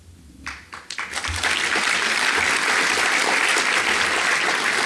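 Audience applauding, starting about a second in and building to steady clapping.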